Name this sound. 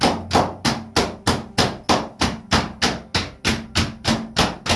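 hand slapping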